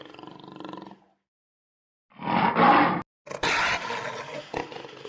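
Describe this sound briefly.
Big cat growling and roaring.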